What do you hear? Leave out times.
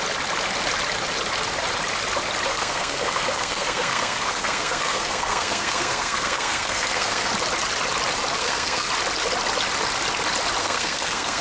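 Small rocky stream running over stones, a steady rush of water.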